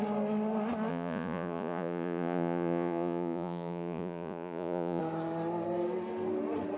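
Engines of several endurance race cars, WEC Hypercars and GT3 cars, running at once, their pitches holding fairly level with slight wavers.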